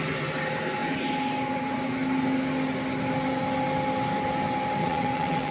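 Rice hulling machine running with a steady mechanical drone and hum, paddy feeding down through its hopper while milled rice pours out of its chute. The grain is on a repeat pass through the huller to strip off the remaining husk.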